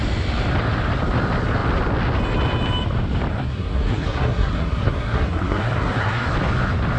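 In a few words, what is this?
motorcycle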